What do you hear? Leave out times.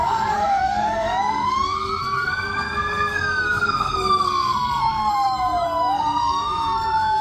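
Fire truck sirens wailing together, several at once overlapping.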